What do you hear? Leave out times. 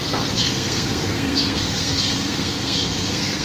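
Small birds chirping in short, quick calls over a steady low mechanical hum.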